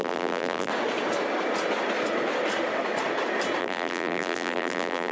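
Metro train running on the rails: a steady rumble with the wheels clicking over rail joints about twice a second, and a faint steady whine above.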